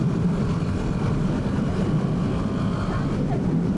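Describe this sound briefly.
KTM Duke 390 single-cylinder engine running at highway speed, mostly covered by loud, steady wind rush on the mounted camera's microphone.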